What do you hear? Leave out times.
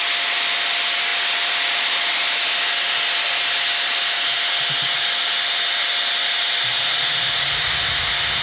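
Vacuum dust extraction running steadily through the pocket-hole jig's hose attachment, a continuous hiss with a steady hum.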